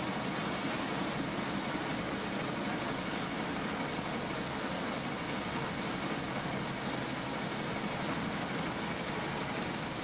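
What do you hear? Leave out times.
Diesel locomotive's engines running steadily as it hauls a train of coaches past, with the continuous rumble of the train rolling on the rails.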